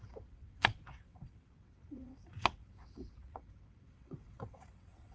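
Two sharp clicks or knocks about two seconds apart, among faint handling ticks and rustles.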